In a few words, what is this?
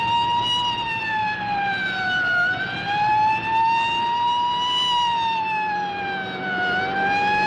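police siren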